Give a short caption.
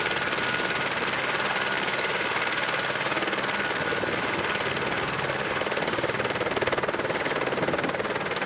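Turbine helicopter running on the ground with a steady turbine whine.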